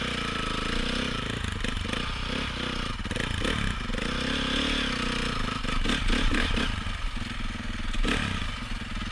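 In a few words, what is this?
dirt bike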